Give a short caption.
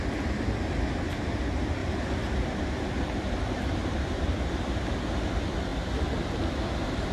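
Steady, even rush of the Krimml Waterfalls, the noise of a large mass of falling water and spray.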